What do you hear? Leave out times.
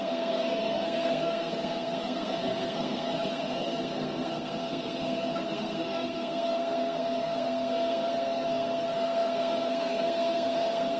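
Steady cabin noise of an RAF search-and-rescue helicopter in flight: a constant whine over an even engine and rotor hum, played back from old video through a TV speaker.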